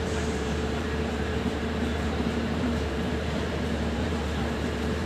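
LHB AC three-tier passenger coaches rolling slowly past as the train pulls out of the station: a steady low rumble with a constant hum running through it.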